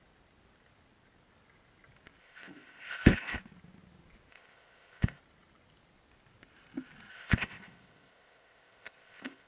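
Water sounds picked up by an underwater camera: several sharp knocks and thuds, with short rushes of hissing water noise around the loudest knock about a third of the way in and again past the middle.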